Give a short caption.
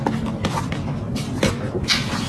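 Hands handling a stiff crocodile-embossed calfskin handbag as its flap is lifted and the bag opened: a string of light taps and clicks of leather and metal hardware.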